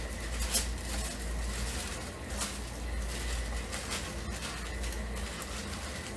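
Clear plastic bag and aluminium foil crinkling in the hands, in short irregular rustles.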